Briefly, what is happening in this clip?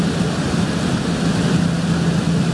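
Cabin drone of a de Havilland Canada DHC-6-300 Twin Otter in cruise: its two Pratt & Whitney PT6A turboprop engines and propellers run steadily.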